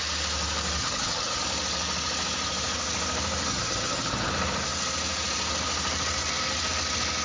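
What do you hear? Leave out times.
Stationary engine running steadily, driving a large circular saw blade that rips lengthwise through a log, the cutting hiss strengthening and easing as the log is fed through in passes.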